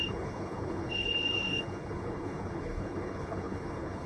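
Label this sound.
multimeter buzzer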